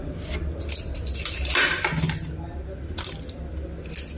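Handling noise from small toys on a tabletop: a handful of sharp, irregular clicks and taps, the loudest just under two seconds in with a short scrape after it.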